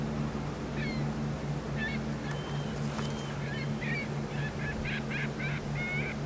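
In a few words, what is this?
bird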